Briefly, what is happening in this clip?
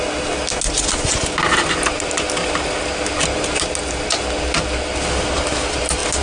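Irregular small clicks and taps of a plastic opening pick and tools against an iPhone SE 2020's frame and glass as the display is pried loose and lifted, over a faint steady hum.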